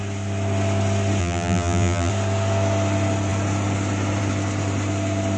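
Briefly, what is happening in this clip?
Air-filter mesh welding machine running as its roller welding head travels along the wire-mesh seam: a steady low hum under a noisy mechanical whir, starting abruptly.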